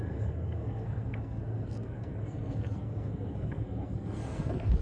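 Sea-Doo jet ski engine idling with a steady low hum, and one dull thump near the end.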